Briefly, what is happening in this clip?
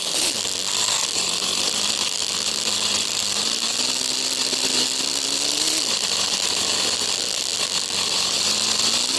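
Motorcycle engine running and revving, its pitch climbing through the gears.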